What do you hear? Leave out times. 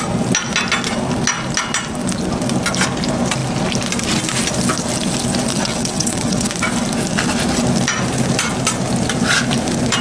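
Battered vegetables and egg frying on a flat metal griddle, sizzling steadily.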